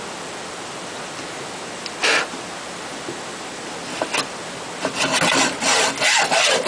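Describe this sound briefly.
Fine, thin-bladed hand saw cutting through a wooden shotgun buttstock, trimming away the rotted part of the comb.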